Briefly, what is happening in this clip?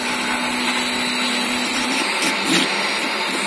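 Home-built CoreXY 3D printer printing: its stepper motors whir and shift in pitch as the print head moves back and forth.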